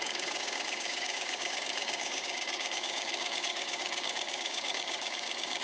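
Toyota FSG325 sewing machine running steadily at speed with a walking foot fitted, stitching a shortened triple zigzag through layered fabric in a rapid, even rhythm.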